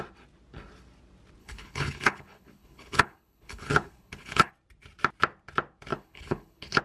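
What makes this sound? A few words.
knife chopping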